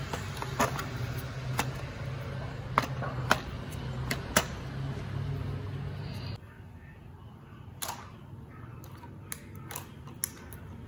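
Small handling clicks and knocks as a cylindrical battery is pushed into a plastic battery holder and a cardboard model train is handled. The sharp clicks come irregularly over a steady low hum, which drops away about two-thirds of the way through.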